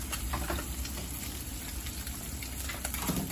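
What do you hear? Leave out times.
Eggs frying in hot oil in a nonstick pan, sizzling steadily, with scattered clicks and scrapes of a spatula against the pan as the eggs are lifted.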